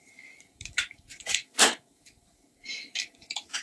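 Tarot cards being handled and set down on a table: faint, scattered taps and clicks, the loudest a little under two seconds in.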